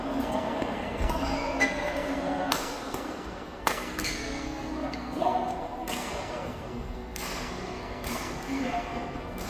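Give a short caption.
Badminton rally: repeated sharp hits of rackets on a shuttlecock, irregularly spaced, echoing in a large indoor hall, over a background of voices.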